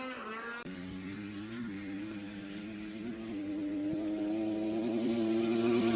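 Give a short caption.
Motorcycle engines across several short clips.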